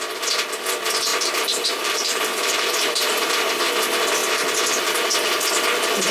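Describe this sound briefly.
Small dog chewing and tearing at a wad of cotton wool on dry grass: scattered small clicks and crackles of teeth and stalks, over a faint steady hum.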